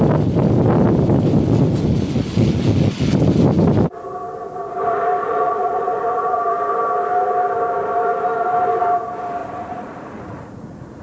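Loud, steady rumble of a train running, heard from inside the carriages, cut off suddenly about four seconds in. Then a Mikado steam locomotive's whistle sounds one long blast of several steady tones together for about five seconds before fading.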